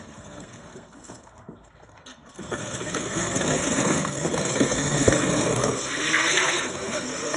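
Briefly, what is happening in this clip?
Electric go-kart with a 3000 W 72 V motor.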